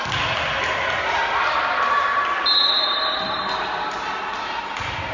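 Spectators' voices calling and chattering in a reverberant school gym, with a volleyball bouncing and striking the floor several times. About halfway through, a referee's whistle is blown for about a second.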